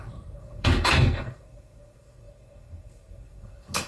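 Two heavy knocks in quick succession about a second in, then a single sharp click near the end.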